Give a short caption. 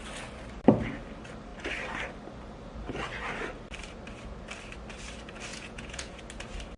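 Kitchen prep handling.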